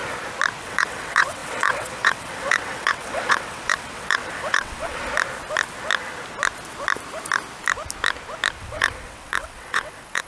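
Jack Russell terrier panting steadily and quickly, short sharp breaths at about two and a half a second.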